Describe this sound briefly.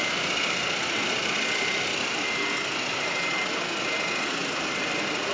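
Radio-controlled model trucks running: a steady mechanical whirring, with a faint high tone pulsing on and off.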